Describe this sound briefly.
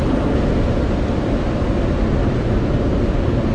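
A car driving slowly on city streets, with a steady low rumble of engine and tyre noise and surrounding traffic.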